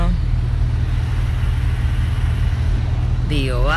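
Car engine idling, a steady low rumble heard from inside the car.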